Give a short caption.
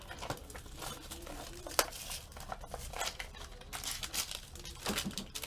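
Clear cellophane wrap crinkling and tearing as it is peeled off a trading card box.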